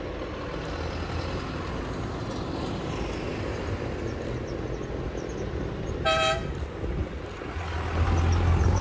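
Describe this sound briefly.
Tractors' diesel engines and tyres passing close by on the road one after another, swelling and fading as each goes past.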